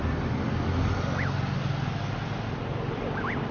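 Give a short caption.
Airbus A340-600's four Rolls-Royce Trent 500 turbofans at takeoff thrust as the jet rolls, lifts off and climbs away.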